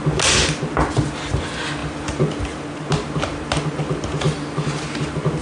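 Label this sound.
tablet case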